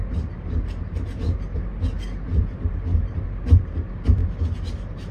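Hand scraper scraping old wallpaper and paint off a wall in short, uneven strokes, with a few sharper scrapes standing out.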